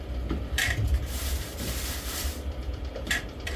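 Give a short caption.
Ceramic plates and dishes clinking and knocking as they are set down and handled, in scattered irregular clinks over a steady low hum.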